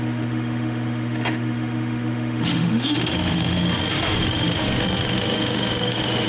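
Film projector running: a steady motor hum, then about three seconds in a fast mechanical clatter with a high whine sets in, with a few sharp clicks.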